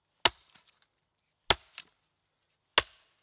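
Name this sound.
axe chopping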